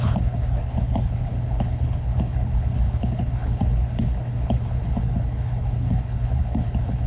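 Apple Pencil 2's plastic tip tapping and sliding on an iPad Pro's glass screen while sketching: light, irregular clicks several times a second.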